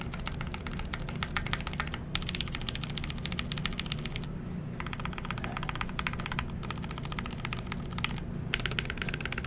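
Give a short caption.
Typing on a GMMK Pro mechanical keyboard: lubed Gateron Milky Top Black linear switches with 75g springs, an aluminum plate with the case and plate foam removed, and ABS keycaps.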